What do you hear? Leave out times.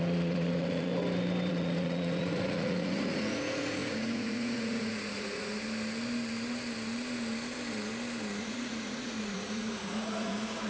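Pro Stock pulling tractor's turbocharged diesel at full throttle under load while pulling the sled.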